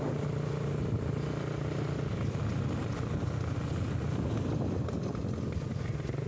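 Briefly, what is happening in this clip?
Motorcycle engine running steadily while the bike rides along at an even speed.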